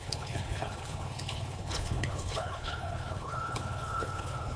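A rooster crowing about halfway through, ending in a long, slightly falling held note, over a steady low hum. Spoons and bowls clink now and then.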